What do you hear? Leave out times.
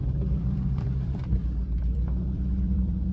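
Range Rover P38's 4.6-litre V8 engine running steadily at low revs under load as the truck crawls up a rocky track, heard from inside the cabin. Occasional knocks come from the tyres and suspension working over the rocks.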